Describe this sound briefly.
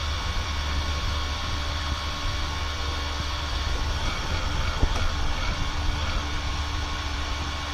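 Small LED projector making a moaning noise it is not meant to make: a steady whine of several held tones over a low hum.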